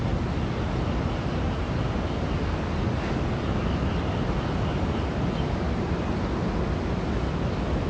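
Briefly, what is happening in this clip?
Steady wind noise on the microphone, strongest at the low end and even from start to finish.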